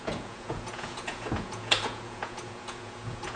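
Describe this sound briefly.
Light metal clicks and small scrapes of a flat blade prying staples out of the felt on a wooden pool table rail. The clicks come irregularly.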